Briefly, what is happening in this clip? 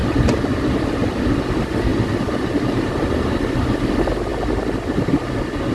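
Steady engine and tyre noise of a car driving slowly along a city street, heard from inside the cabin.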